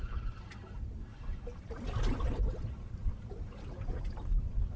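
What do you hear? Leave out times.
Water lapping against the hull of a drifting fishing boat, with irregular low thumps.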